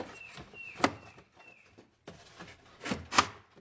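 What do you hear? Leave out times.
Hard plastic underfloor storage bin and trim in a 2017 Nissan Pathfinder's cargo area being pulled at and handled: about five sharp plastic knocks and clicks.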